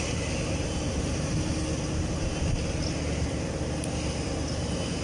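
Steady low wind rumble on the microphone over open shallow water, with one soft thump a little past halfway.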